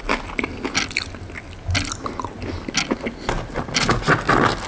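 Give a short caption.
A person eating close to the microphone: chewing noodles and biting crispy battered fried food, with many short, irregular crunches and wet mouth sounds.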